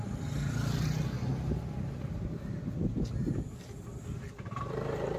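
Motor scooter's small petrol engine running as it is ridden slowly, heard from a helmet chin-mounted phone, with a steady low rumble of engine and road noise.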